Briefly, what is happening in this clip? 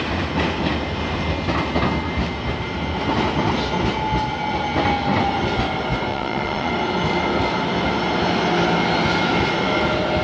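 Tram running on its rails: a steady rolling noise, with a whine that slowly shifts in pitch and a few clicks from the wheels over the track.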